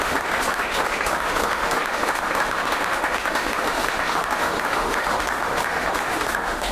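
Audience applauding, a dense patter of many hands clapping that stops suddenly near the end.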